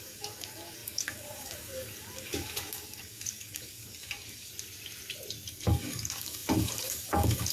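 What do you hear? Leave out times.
Sliced garlic frying gently in oil in a nonstick pan.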